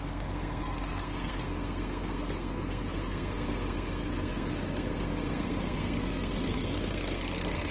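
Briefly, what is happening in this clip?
Diesel engine of a large intercity coach idling and running at low speed as the bus manoeuvres slowly into its bay.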